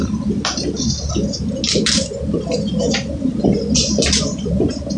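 Scattered light clicks and brief hissing rustles over a steady low hum, the loudest rustles about two seconds in and again near the end.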